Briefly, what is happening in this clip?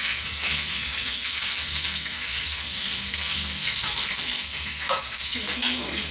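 Vinegar poured from a plastic bottle into a large glass jar of sliced carrot, onion and garlic: a steady hiss of running, splashing liquid.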